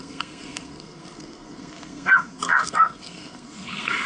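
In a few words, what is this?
animal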